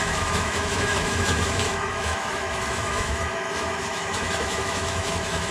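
Yellow Cramer electric grain mill running steadily while grinding grain into fine meal, a constant mechanical hum and whine with an even rumble underneath.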